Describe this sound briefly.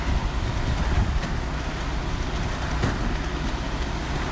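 Concrete mixer truck running with its drum turning, discharging wet concrete down the chute. A loud, steady rumble.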